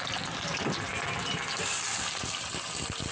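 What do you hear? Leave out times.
Chopped onions sizzling as they fry in hot oil in a metal kadai.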